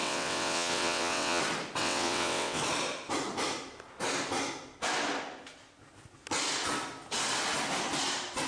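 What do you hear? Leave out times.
Paintball markers firing in rapid volleys, with paintballs striking the corrugated sheet-metal walls.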